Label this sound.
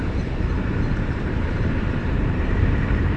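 ambient noise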